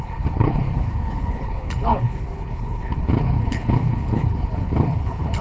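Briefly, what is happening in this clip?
A group of motorcycles running at walking pace, a steady low engine rumble.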